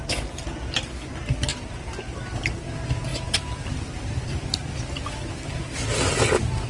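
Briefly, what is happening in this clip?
Chopsticks clicking and scraping against small ceramic bowls as people eat.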